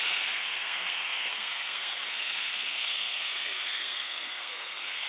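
BR Standard Class 9F 2-10-0 steam locomotive 92214 hissing steam steadily, with no exhaust beats.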